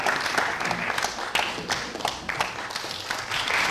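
Audience applauding, a dense wash of hand claps with single claps standing out; the applause eases off in the middle and swells again near the end.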